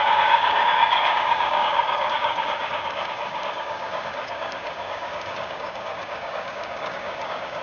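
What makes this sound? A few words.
model train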